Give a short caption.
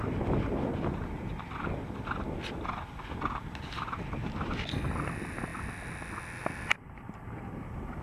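Hoofbeats of a cantering horse on sand, muffled under strong wind buffeting the microphone.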